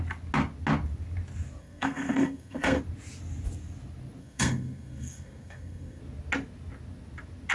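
The plastic casing of a Huawei EchoLife HG8245H fibre router clicking and knocking at irregular intervals as it is handled and set down on a plastic mat. The sharpest knock comes about two and a half seconds in.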